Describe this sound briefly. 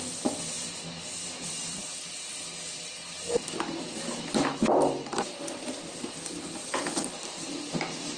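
Metal engine parts and hand tools being handled on a dismantled Honda CRM250 two-stroke crankcase: scraping and rubbing, with several sharp metallic clinks that ring briefly.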